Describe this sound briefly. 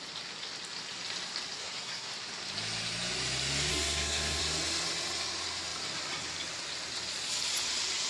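Steady rain falling on a wet road.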